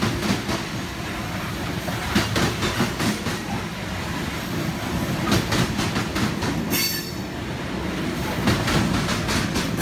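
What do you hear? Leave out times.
Freight train of covered hopper cars rolling past close by: a steady rumble with the clickety-clack of wheels over rail joints.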